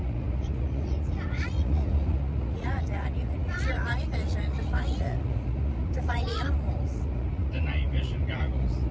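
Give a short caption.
Steady road and engine rumble inside the cabin of a moving 12-passenger Chevy Express 3500 van, with children's voices chattering now and then over it.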